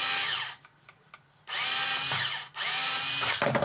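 Small cordless electric screwdriver running in three short spells with brief pauses between, driving the track-tensioner screw of a 1:16 model bulldozer and tightening the track, followed by a few sharp knocks near the end.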